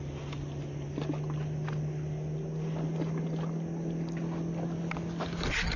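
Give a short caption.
Hookset on a fish with a baitcasting rod and reel: a steady low hum with a few faint ticks.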